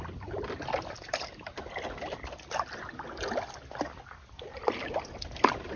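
Wooden kayak being paddled: faint, irregular splashes and drips of the paddle blades dipping into the water, over a low rumble.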